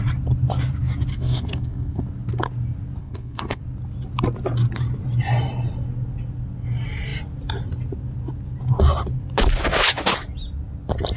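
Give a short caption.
Handling noise: scattered clicks, knocks and short scrapes as a phone camera is repositioned and hands move over the plastic housing of a Graco airless paint sprayer, over a faint steady low hum.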